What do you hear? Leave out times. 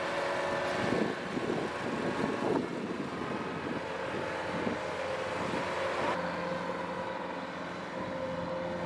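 Kubota DC-105X rice combine harvester running under load while harvesting: its diesel engine and threshing machinery make a steady, many-toned mechanical drone.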